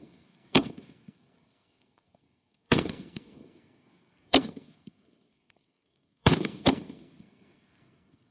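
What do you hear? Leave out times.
Excalibur Platinum 5-inch canister shells bursting overhead one after another, chain-fused in sequence, with loud sharp booms that echo away.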